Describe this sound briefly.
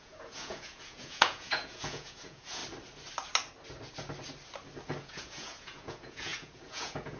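Irregular clicks and light knocks of hands handling a steel C-clamp and small wooden jig blocks on a board, with the clamp's screw being turned.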